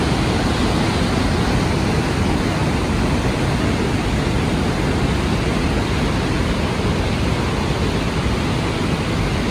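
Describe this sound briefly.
The Upper Falls of the Yellowstone River: whitewater rushing over the brink of the falls in a steady, unbroken roar.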